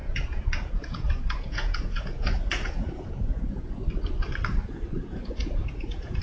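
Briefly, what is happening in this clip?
Computer keyboard typing: quick runs of keystrokes.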